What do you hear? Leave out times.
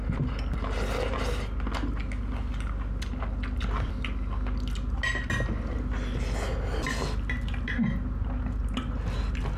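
Mukbang eating sounds: scattered clinks and taps of fingers and spoons against ceramic plates and a glass dish, with chewing, while pork curry and rice are eaten by hand.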